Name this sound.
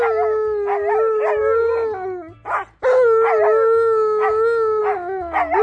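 dog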